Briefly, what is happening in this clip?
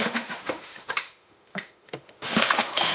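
Paper bag of caster sugar rustling and crinkling while a metal spoon scrapes and crunches through the sugar, with many small clicks.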